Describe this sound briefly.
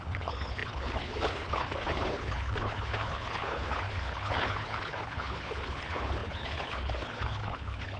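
Shallow pond water splashing and sloshing as a seine net is hauled by hand and men wade through it: a continuous patter of small splashes and drips.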